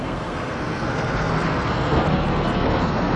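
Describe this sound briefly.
A motor vehicle engine idling close by: a steady low hum with road-traffic noise behind it.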